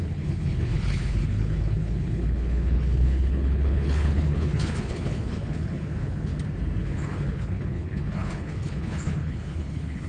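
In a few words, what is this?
car interior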